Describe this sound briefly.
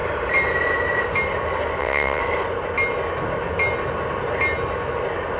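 MTH Alco RS-11 O gauge model diesel's Proto-Sound 3 engine sound running steadily from its onboard speaker.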